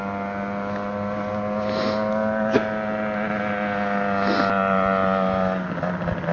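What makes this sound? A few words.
motorcycle engine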